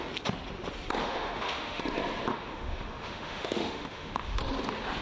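Tennis rally on a clay court: a tennis ball repeatedly struck by rackets and bouncing on the clay, giving sharp knocks every half second to second or so.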